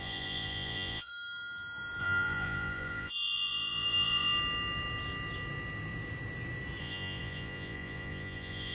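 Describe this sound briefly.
Two bells tolled alternately in a slow death knell (toque de difunto).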